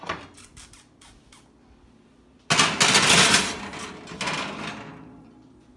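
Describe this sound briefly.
Oven being loaded: the oven door opening and a glass baking dish sliding and scraping onto the metal wire rack. There are two loud sudden scraping stretches.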